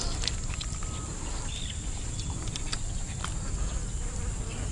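A steady, high-pitched insect drone, with faint scattered clicks over a low background rumble.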